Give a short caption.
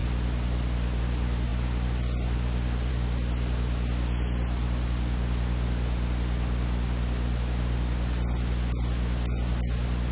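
Steady hiss of recording noise with a low electrical hum underneath; no sounds of the spooning or plating stand out.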